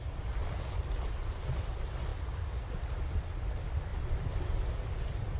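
Sea waves washing and splashing against a rocky shore, a steady hiss, with wind buffeting the microphone as a deep rumble.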